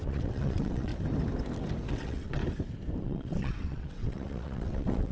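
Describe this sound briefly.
Scott Genius mountain bike being ridden over a rough dirt and rock trail: tyres on dirt, with steady rattling and knocks from the bike throughout. Wind rumble on the microphone runs under it.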